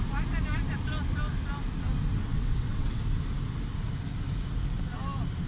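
Steady low road and engine rumble inside a moving car's cabin at highway speed. A faint voice comes in about half a second in, and another voice starts near the end.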